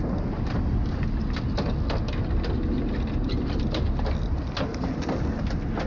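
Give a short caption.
Steady low rumble of a fishing boat's engine with wind on the microphone, broken by many irregular sharp clicks and knocks.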